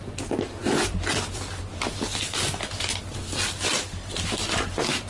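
A cat scratching and digging in the litter of its litter box to cover its waste, the granules crunching and rustling in irregular scrapes.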